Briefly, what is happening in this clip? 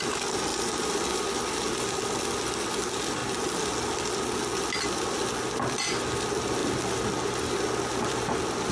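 Eggnog-soaked bread frying in melted butter in a pan, sizzling steadily. A few sharp clicks and clinks break in.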